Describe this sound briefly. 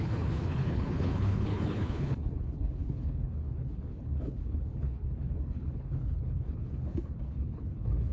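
Busy city street traffic: cars running past with steady road noise.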